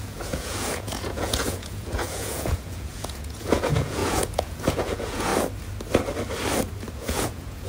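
Hairbrush stroked close to the microphone in soft, scratchy brushing strokes, roughly one a second and unevenly spaced.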